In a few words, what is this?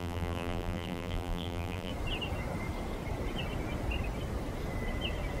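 bird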